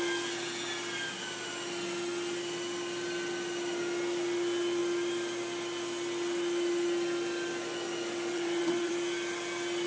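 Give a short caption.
Rotary carpet extraction machine running under hose vacuum suction. It gives a steady hum with a higher whine above it that wavers slowly in pitch as the machine is worked over the carpet.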